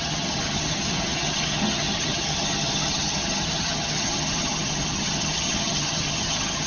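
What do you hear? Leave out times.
Steam locomotive standing and venting steam, a steady hiss over a low rumble.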